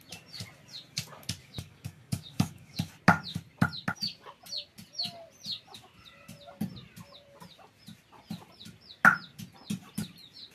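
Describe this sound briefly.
Chickens clucking now and then, loudest in a handful of short calls, over a near-continuous run of small knocks and clicks from hand food preparation: garlic crushed with a stone on a wooden board and long beans chopped with a knife.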